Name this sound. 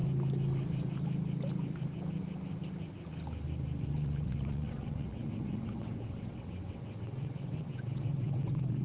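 cricket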